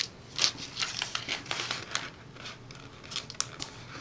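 A sheet of notepad paper rustling and crinkling as hands fold it and run the crease flat, heard as an irregular string of short, sharp rustles.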